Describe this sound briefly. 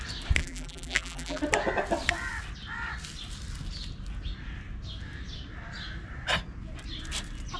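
Chickens clucking on and off, with scattered short sharp clicks.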